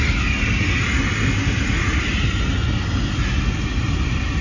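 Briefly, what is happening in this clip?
Hand sanding of cured body filler with a dust-extracting sanding block: quick, even back-and-forth rasping strokes over the steady hiss of the extraction vacuum.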